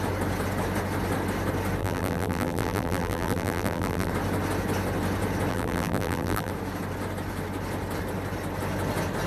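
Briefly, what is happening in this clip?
Maschio Entry 120 round baler running, driven off a tractor's PTO, as its pickup gathers hay into the chamber, over the steady sound of the tractor engine.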